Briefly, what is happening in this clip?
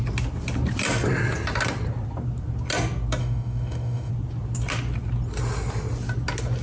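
Scattered sharp clicks and knocks of hand tools and metal fittings while the turbocharger's coolant and oil lines are worked loose.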